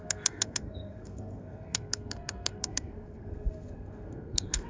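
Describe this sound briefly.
Sharp clicks and taps from stick-mounted candy bars being handled and knocked together, coming in quick runs, with one louder thump late on. Birds chirp faintly in the background.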